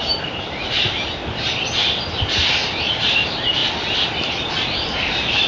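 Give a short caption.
Several birds chirping and calling at once, a steady chorus of short, high, overlapping chirps.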